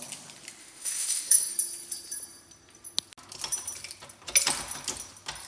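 A bunch of keys jangling, with one sharp click about three seconds in, as the apartment's front door is unlocked and opened.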